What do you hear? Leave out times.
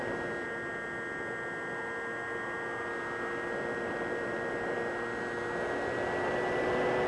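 Radio-controlled model airplane's motor and propeller, heard from the onboard camera: a steady whine of several tones that drift slightly in pitch, over the rush of wind past the airframe.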